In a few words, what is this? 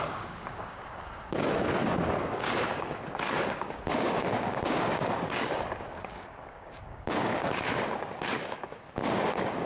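fireworks battery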